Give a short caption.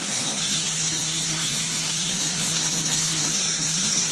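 Steady sizzle of food frying in two pans: a chicken breast on a cast-iron grill pan and vegetables in olive oil under a lidded skillet. A constant low hum runs under it.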